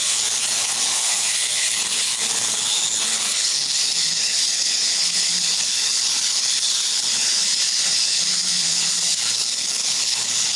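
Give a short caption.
Angle grinder with a cutting disc running under load as it cuts slots into a steel bar, the motor's pitch wavering as the cut bites and eases.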